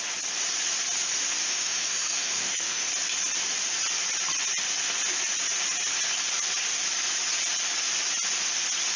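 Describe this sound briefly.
Bite-sized chicken pieces frying in oil in a skillet, a steady sizzle.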